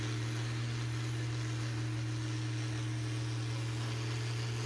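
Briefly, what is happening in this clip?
John Deere farm stock tractor's diesel engine running at full load as it pulls a weight-transfer sled down the track.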